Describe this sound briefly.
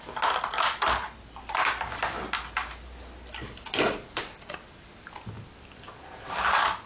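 Nina Ottosson dog puzzle toy: hard plastic bone-shaped pieces clicking and clattering against the plastic tray as a rough collie noses and lifts them. The clicks come in rapid bursts with short pauses between.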